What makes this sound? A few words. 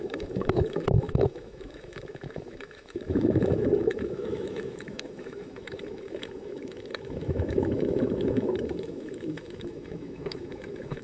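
scuba bubbles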